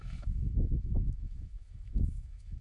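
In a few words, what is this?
thunder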